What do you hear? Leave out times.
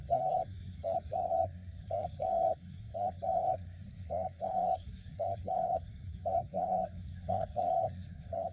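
Spotted dove giving its rolling 'rù' coo.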